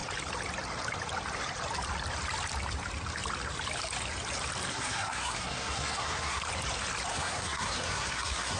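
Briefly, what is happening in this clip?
Water rushing and trickling steadily along the pontoons of a moving pedal-driven water bike.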